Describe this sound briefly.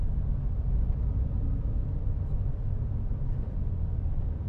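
Inside a Volvo truck cab: steady low engine and road rumble while driving slowly.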